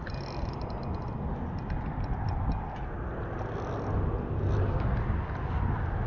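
Wind buffeting the microphone, a steady low rumble, with short runs of light ticking about half a second in and again near the end.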